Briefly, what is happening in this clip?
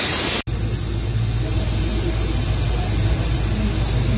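Aluminium stovetop pressure cooker whistling as steam escapes past its weight valve.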